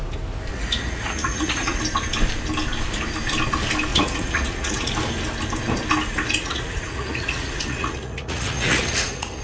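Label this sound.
sink water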